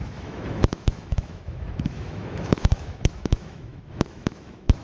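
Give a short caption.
Professional fireworks display: many sharp bangs of shells firing and bursting, one after another, over a steady hiss.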